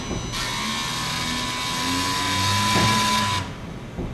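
Small electric propeller motors on a robotic blimp's gondola whirring with a thin steady whine, driven by the phone's tilt control. They drop out briefly just after the start, run again, and stop about three and a half seconds in.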